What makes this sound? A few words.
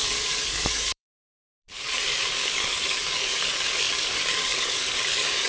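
frying meat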